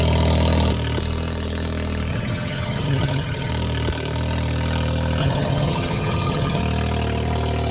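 Can-Am Maverick X3's turbocharged three-cylinder engine idling steadily through a straight pipe, its exhaust silencer removed. The level dips slightly about half a second in, and there are two short knocks near the middle.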